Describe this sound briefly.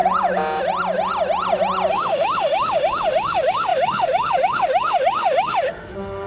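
Police siren in yelp mode.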